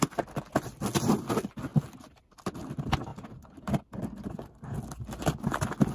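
Knife blade scraping and slicing along brown packing tape on a cardboard box, then the tape being pulled away: quiet, irregular scratching, tapping and crinkling.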